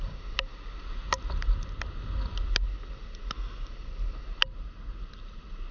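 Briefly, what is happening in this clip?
Sea water splashing and slapping around a stand-up paddleboard.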